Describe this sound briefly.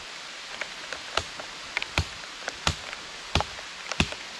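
Steady heavy rain.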